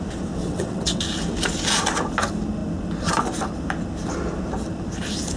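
A small sheet of origami paper being handled and turned over on a tabletop: soft, short rustles and light paper taps in a few clusters, the loudest about one and a half seconds in.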